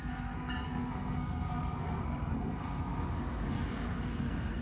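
Norfolk Southern diesel locomotives of a freight train passing at close range, a loud steady low rumble of engines and wheels. A few faint high steady tones sound within the first second.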